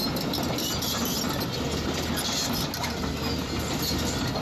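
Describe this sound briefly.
Caterpillar 323D tracked excavator travelling, its steel tracks clanking and rattling in rapid irregular strokes over the steady running of its diesel engine.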